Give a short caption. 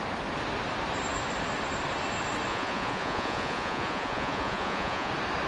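Steady city street traffic heard from high above: buses, vans and cars blending into one even wash of noise with no single vehicle standing out.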